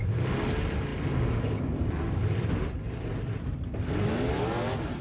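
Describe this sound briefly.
Demolition derby car's rear-mounted V8 engine revving up and falling back again and again, heard from inside the stripped car.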